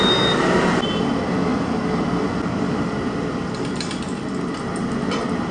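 A metallic knock as a large aluminium kadai is set down on the stove, then a steady rushing noise from the stove heating the pan with a little oil in it, with a few faint crackles a little past the middle.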